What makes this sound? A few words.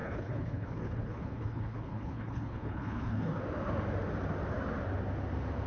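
jet engine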